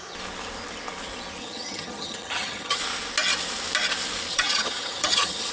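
Eggs sizzling in a propane-fired Skottle skillet, with about five sharp clicks and scrapes of a metal utensil against the pan in the second half; the sound cuts off abruptly near the end.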